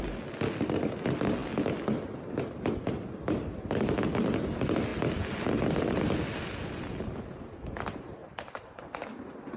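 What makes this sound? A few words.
fireworks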